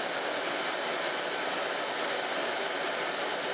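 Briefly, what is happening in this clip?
Sebo C3 Power cylinder vacuum cleaner's motor running.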